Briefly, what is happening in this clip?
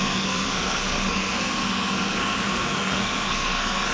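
Whine of an open hard drive's spindle motor and bare platters.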